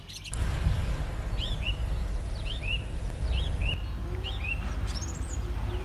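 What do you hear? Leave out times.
Birds chirping and calling, with short high chirps and trills throughout.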